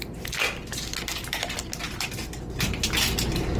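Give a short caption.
Paper wrapper being peeled off a stick of butter by hand, crinkling and crackling.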